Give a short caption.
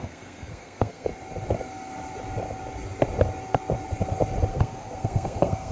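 Vacuum cleaner running steadily with a constant whine.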